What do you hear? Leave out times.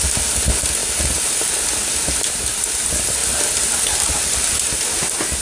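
Socca batter sizzling on its round socca plate in a wood-fired oven, with the embers crackling: a steady hiss sprinkled with sharp crackles that grows slowly louder.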